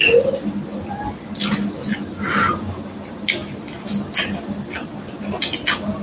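A person eating with a metal fork from a glass plate: scattered sharp clicks and scrapes of the fork on the plate, with chewing and mouth sounds between.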